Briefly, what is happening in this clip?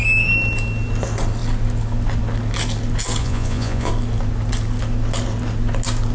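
A person eating crunchy fried Indian food by hand, close to the microphone. A run of crisp crunches and chewing clicks sounds over a low steady hum.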